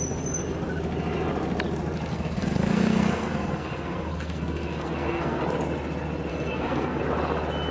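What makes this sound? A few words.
helicopter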